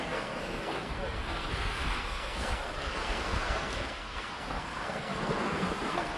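Sea waves washing onto the beach in a steady wash, with wind buffeting the microphone in a low rumble.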